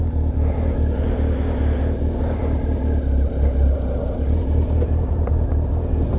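Motorcycle engine running steadily as the bike rolls away at low speed, with a steady hiss of wind and tyres on the wet road over it.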